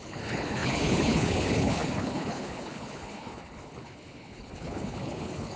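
Surf breaking and washing up the beach: one wave swells about half a second in and dies away over the next few seconds, and another builds near the end.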